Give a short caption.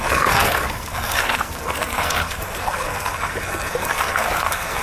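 A shallow rocky stream running over stones.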